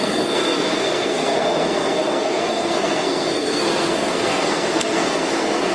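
The ride's subway-style train running in the dark: a steady rolling rumble with a thin high whine, part of which fades about three and a half seconds in.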